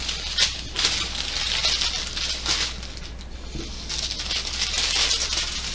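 Small plastic bags of diamond painting drills rustling and crinkling in irregular bursts as they are picked up and shuffled across the table. A low steady hum runs underneath.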